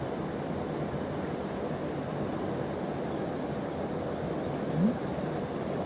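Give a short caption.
Steady rush of a mountain river's current running over stones.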